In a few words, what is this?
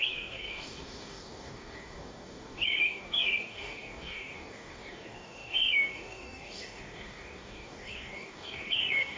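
bird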